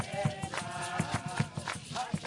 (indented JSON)
{
  "title": "Malecón Maldonado, Iquitos, Peru - thank you Jesus",
  "date": "2001-02-17 19:30:00",
  "description": "Youth with a mission singing for Jesus",
  "latitude": "-3.75",
  "longitude": "-73.24",
  "altitude": "102",
  "timezone": "America/Lima"
}